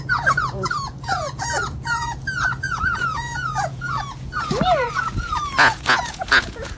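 Very young British Labrador puppies whimpering: a quick run of short, high, falling squeaks, two or three a second, then a lower rising-and-falling whine about four and a half seconds in. A few sharp clicks or knocks follow near the end.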